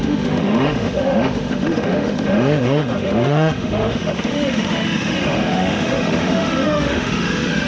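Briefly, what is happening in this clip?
Moped engine running at road speed.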